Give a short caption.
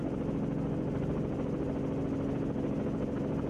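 Self-propelled forage harvester running as it chops maize and blows it into a trailer, a steady high whine over the engine.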